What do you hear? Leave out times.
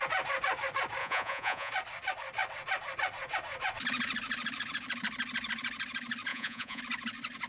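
A fine-toothed hand saw cutting a clamped wooden block in fast, steady strokes.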